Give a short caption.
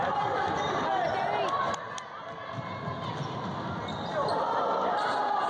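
A basketball being dribbled on a hardwood gym floor in an echoing gym, with spectators talking and calling out.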